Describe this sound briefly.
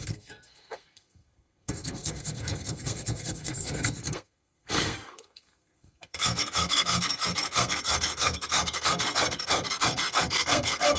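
Rasp or file scraping a wooden knife handle clamped in a vise, shaping it to size.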